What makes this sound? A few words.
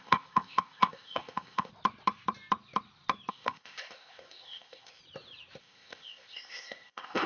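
cleaver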